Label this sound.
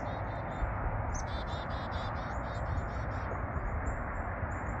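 bird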